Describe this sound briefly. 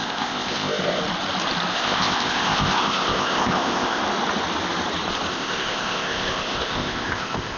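Small rocky creek running over boulders and between pools: a steady rushing of water.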